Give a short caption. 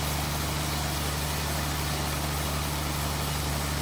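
Large band sawmill running with a steady machine hum.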